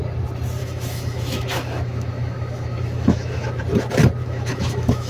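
Cardboard box being handled and turned over close to the microphone: faint rubbing with a few light knocks, the loudest about three and a half seconds in.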